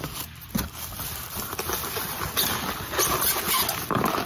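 White wrapping being handled and unfolded close to the microphone: irregular crinkling and rustling with scattered sharp taps and clicks.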